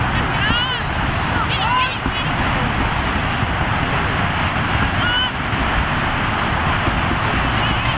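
Short shouted calls from people about a half and one and a half seconds in and again about five seconds in, over a steady rushing noise.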